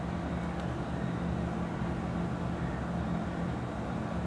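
A steady low hum over a constant rumbling background noise, with no distinct events.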